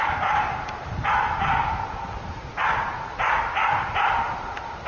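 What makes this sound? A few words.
dog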